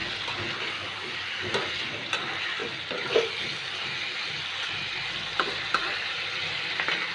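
Chicken pieces sizzling in hot oil in a wok, stirred with a spatula that scrapes and knocks against the pan now and then. The sizzle cuts off abruptly near the end.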